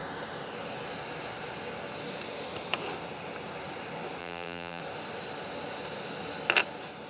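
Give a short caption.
Steady background noise with a low hum, broken by several short sharp clicks and knocks.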